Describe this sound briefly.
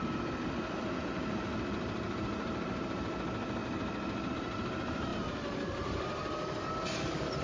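A garbage truck running beside the camera, with a steady mechanical whine that dips and rises in pitch a few times, and a few sharp bangs.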